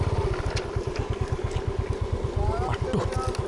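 Yamaha underbone motorcycle engine running at low speed, a steady train of low pulses that is heavier at first and then evens out.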